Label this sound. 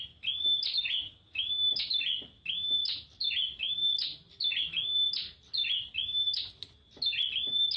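prinia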